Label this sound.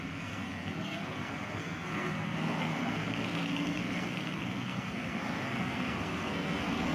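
traffic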